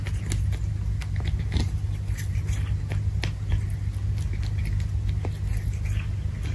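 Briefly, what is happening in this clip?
An animal chewing food, with many small, irregular crunching clicks over a steady low rumble.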